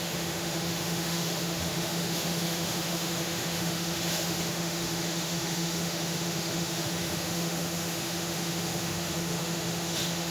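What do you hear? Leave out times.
Kitchen range hood fan running steadily: a motor hum under an even rush of air, with a couple of faint light clicks as cooked chicken is lifted out of the wok.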